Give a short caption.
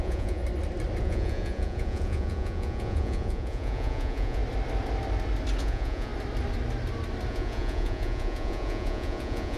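NOHAB MY-class diesel locomotive's EMD two-stroke engine running as it shunts wagons: a steady low drone that rises and falls in pitch now and then.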